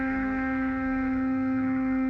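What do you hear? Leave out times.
Model airplane's motor and propeller running with a steady hum, over rushing wind.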